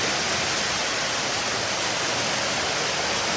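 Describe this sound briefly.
Several postwar Lionel O-gauge trains running at once on three-rail track.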